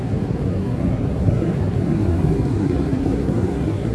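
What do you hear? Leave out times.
Motorcycle engine running steadily at cruising speed, heard from the rider's seat, its pitch drifting a little, amid the steady noise of surrounding traffic.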